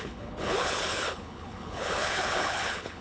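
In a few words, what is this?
chainsaw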